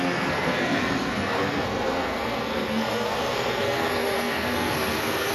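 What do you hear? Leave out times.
Modified pulling tractor's engine running flat out as it drags a weight-transfer sled down the track, its pitch sagging and climbing under the load, with a high whine over the roar.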